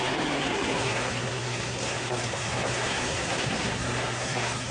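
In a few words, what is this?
rain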